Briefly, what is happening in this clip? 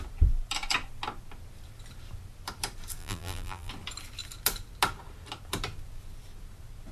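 Hand tools working on a UTV's steel front suspension as the spindle bolt is loosened: irregular metallic clicks and knocks.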